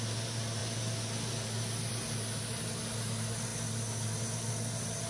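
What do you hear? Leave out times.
Four-engine turboprop C-130 Hercules running on the ground while taxiing past: a steady, loud propeller drone with a high turbine whine over it.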